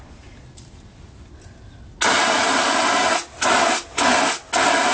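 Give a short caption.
5-pound CO2 fire extinguisher discharging into a cloth bag taped over its nozzle, in loud hissing blasts.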